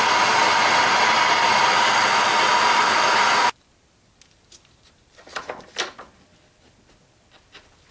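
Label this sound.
torch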